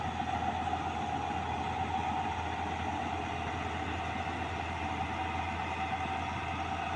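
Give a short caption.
Malkit 997 combine harvester at work cutting a standing crop: its engine and threshing machinery running steadily and loudly, with a constant whine over the rumble.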